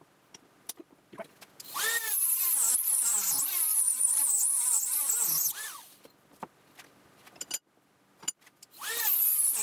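Dremel rotary tool with a cutoff wheel cutting into the case of a failed motor capacitor held in a vise. It runs in two bursts of high whine that wavers in pitch, the first from about one and a half to five and a half seconds in and the second starting about eight and a half seconds in. Between the bursts there are scattered clicks and knocks as the capacitor is handled.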